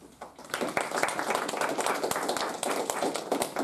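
Applause from a small group of people clapping hands in a small room. It starts just under a second in and stops sharply near the end.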